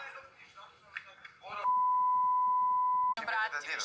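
A single steady beep tone, about a second and a half long, starting a little before the middle and cutting off abruptly, with speech just before and after it: a television censor bleep laid over a spoken word.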